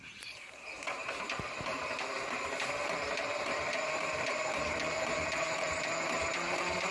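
Hand tractor's single-cylinder diesel engine starting up through a newly fitted aftermarket exhaust: after a second or so of quiet, a steady beat of exhaust pops about three a second sets in, quickening and getting louder as the engine picks up speed.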